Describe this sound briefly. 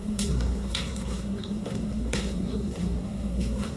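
Close-miked chewing and biting of noodles and papaya salad, with short clicks of a metal fork and spoon against the plate, over a steady low hum.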